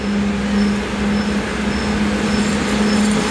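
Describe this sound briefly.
FS class E655 3 kV DC electric locomotive passing at the head of a freight train.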